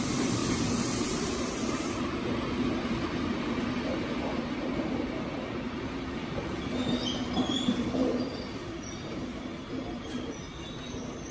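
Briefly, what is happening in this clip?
SBB electric locomotive and its passenger coaches pulling into an underground platform: a steady, echoing rumble of wheels on rail.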